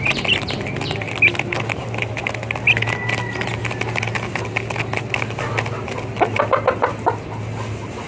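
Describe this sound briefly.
Chickens feeding: a steady stream of quick, high, falling peeps.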